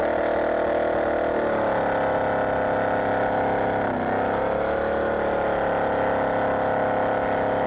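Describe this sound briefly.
Performance boat's inboard engine running steadily under way, heard from the open cockpit.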